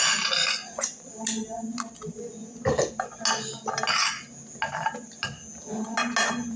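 A metal spoon clinking and scraping against a plate in short, irregular strokes, mixed with the chewing and mouth sounds of someone eating chicken with their fingers.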